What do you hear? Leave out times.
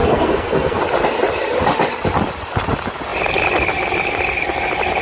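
JNR 185 series electric train running, heard through an open window with heavy wind and rolling noise.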